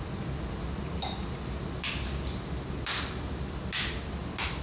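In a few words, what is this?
hand clap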